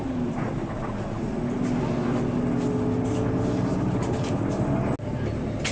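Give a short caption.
Coach bus engine and road noise heard from the driver's cab, the engine note rising and falling as the bus drives.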